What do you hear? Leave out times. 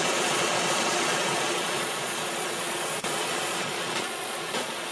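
Loud static hiss of an untuned FM radio from a Teufel Boomster speaker while its tuner searches for a station.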